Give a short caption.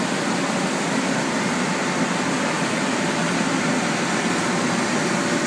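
Flexographic printing press for plastic film running.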